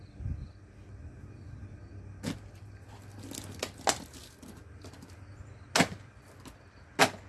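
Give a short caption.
Knife blade stabbing into a plastic water bottle.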